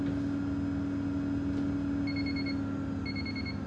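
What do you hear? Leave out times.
Miele W2573 washing machine in its final spin.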